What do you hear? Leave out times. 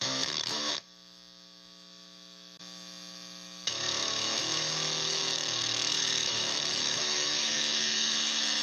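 Electric guitar in drop D through a Basic Audio Pendulum pedal in oscillation mode: first a staccato palm-muted riff with clicky artifacts.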